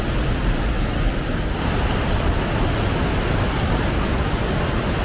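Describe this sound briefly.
Waterfall and whitewater rushing steadily.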